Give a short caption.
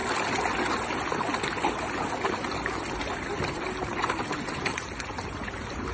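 Koi churning and splashing at the pond surface while being fed.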